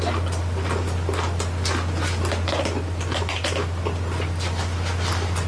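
Close-up chewing of crispy roasted pig (lechon) skin: many quick, irregular crunches and crackles over a steady low hum.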